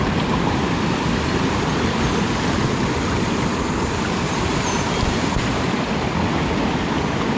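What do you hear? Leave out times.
Steady rushing of a shallow creek running over rocks.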